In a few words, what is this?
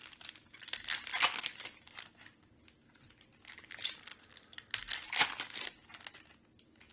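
foil wrapper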